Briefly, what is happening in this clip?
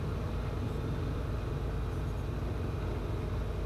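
Cabin noise of a Guimbal Cabri G2 helicopter in cruise flight: its Lycoming piston engine and rotors make a steady low drone with several even tones, unchanging throughout.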